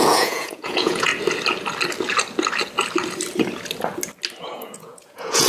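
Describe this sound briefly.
Spicy ramen noodles and broth slurped off a spoon.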